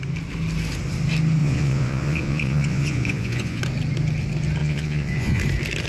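A steady low engine hum that grows louder about a second in, with a few small clicks and a short thump near the end.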